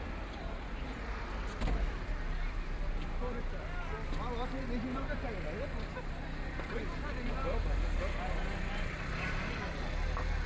Fu You Lu, Shanghai City - walking in the Street
Very large number of tourists, Walking through a variety of shops, Traffic Sound, Binaural recording, Zoom H6+ Soundman OKM II